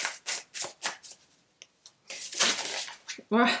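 An oracle card deck being shuffled by hand: a quick run of short card strokes in the first second, a pause, then a longer rustle of cards about two and a half seconds in.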